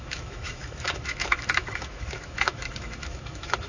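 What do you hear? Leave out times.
A raccoon eating dry kibble from a plastic bowl: irregular crunches and clicks as the food is chewed and pawed about in the bowl.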